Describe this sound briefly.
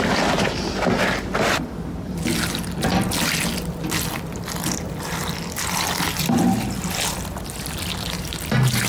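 Rubber-gloved hands handling wet, halved napa cabbages in a plastic basin while salting them for kimchi: irregular wet rustling and handling noises of the leaves, with drips of water.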